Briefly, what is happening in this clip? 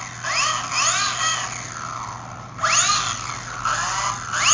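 Electric motor and propeller of a Typhoon 3D RC model airplane, throttled on the ground. It first runs low and steady with a fast ticking.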